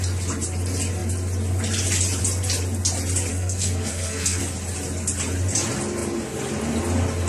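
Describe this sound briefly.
Overhead shower running: water spraying from the shower head in a steady hiss and splashing irregularly over a person's head and onto the floor.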